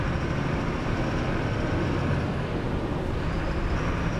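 Steady running noise of a Mercedes-Benz four-cylinder diesel city bus heard from the driver's seat, rolling downhill with its Telma electromagnetic retarder engaged to hold the speed. The sound is an even engine-and-road rumble.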